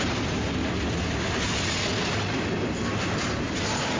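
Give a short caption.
Double-stack intermodal freight train's well cars rolling past at speed: a steady, loud rumble and clatter of wheels on rail, with thin squealing tones coming and going.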